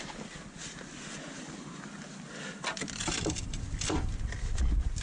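Knocks and clunks of metal drivetrain parts being handled and pushed together as the drive shaft is worked against the rear differential. Quiet at first, the knocks start about three seconds in, with the heaviest thumps near the end.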